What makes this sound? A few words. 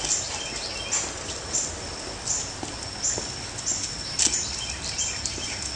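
insects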